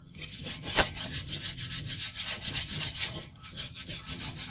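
A hand nail file filing the free edge of an artificial nail tip in quick, repeated back-and-forth strokes, with a rough rubbing sound.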